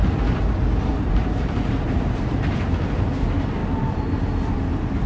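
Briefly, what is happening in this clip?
Inside a SEPTA M4 rapid-transit car in motion: a steady heavy rumble of wheels on rail and running gear.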